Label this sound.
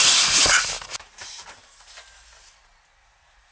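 rustling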